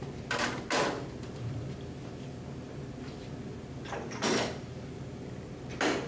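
A few sharp knocks and clatters of hand tools being picked up and handled, over a steady low room hum: two close together about half a second in, one after about four seconds and another near the end.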